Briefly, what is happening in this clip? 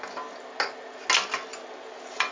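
Welded steel-tube motorcycle rear frame being handled and shifted: about five short metal clanks and knocks.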